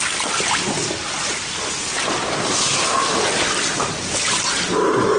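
Ice water sloshing and splashing in an inflatable pool as a person steps in and sits down among the ice. Over it come breaths blown out hard through pursed lips, the loudest near the end.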